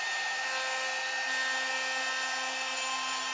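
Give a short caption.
CNC router spindle running with a straight router bit milling into a dense carob-wood block: a steady high-pitched whine made of several tones.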